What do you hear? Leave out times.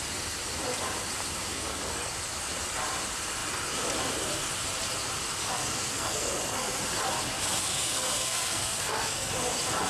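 USATC S160 2-8-0 steam locomotive moving off slowly.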